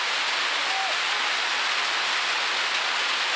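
Heavy rain pouring steadily onto pavement and surfaces, a dense even hiss.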